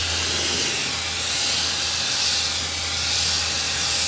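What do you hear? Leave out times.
Handheld jar sprayer spraying lacquer sanding sealer.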